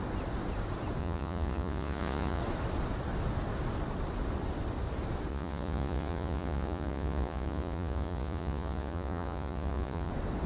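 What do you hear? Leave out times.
Ocean surf breaking on a rocky shoreline and washing in, a steady rushing wash.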